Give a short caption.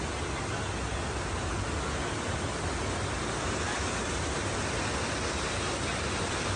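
Ocean surf washing steadily: a dense, even rush of water with a strong low rumble and no distinct breaks between waves.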